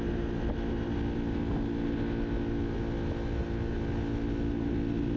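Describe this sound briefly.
Barton Volcano 50cc moped engine running at a steady, nearly constant speed under way, its pitch holding almost level, over a steady low rumble.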